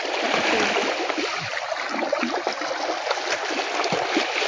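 Small sea waves washing among shoreline rocks: a steady rushing wash with a few faint clicks through it.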